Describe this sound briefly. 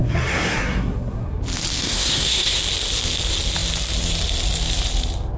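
Meat sizzling as it roasts on a stick.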